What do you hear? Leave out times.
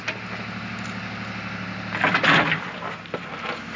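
Tractor-mounted backhoe digging in stony ground: the tractor's engine runs steadily while the steel bucket scrapes and knocks against rocks, with clusters of sharp rattling stone impacts as each scoop bites and is lifted.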